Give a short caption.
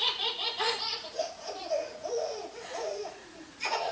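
Baby laughing hard in long runs of quick, rhythmic belly-laugh pulses, several runs with short breaks between. The laughter is set off by his mother's sneezes.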